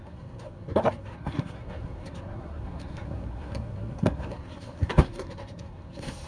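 Kitchen knife work on a carrot over a plastic cutting board: a few scattered short clicks and knocks as the carrot is cut and pieces are set down, the sharpest about half a second in and around four and a half seconds in.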